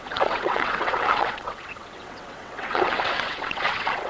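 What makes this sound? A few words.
fish splashing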